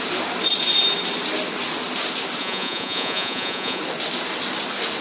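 Steady background hiss with a few faint clicks and a brief high whistle about a second in.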